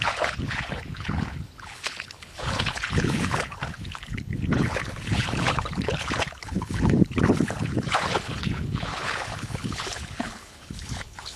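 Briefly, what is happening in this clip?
Shallow water splashing and sloshing in uneven bursts, as from hands or feet working through a muddy pool.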